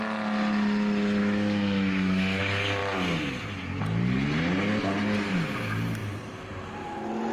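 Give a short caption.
BMW M2's engine held at high revs while its rear tyres spin and squeal in a smoky burnout.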